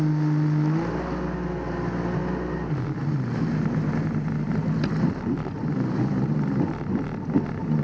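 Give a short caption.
Jet ski engine running hard with a rush of water and wind noise. The engine pitch holds.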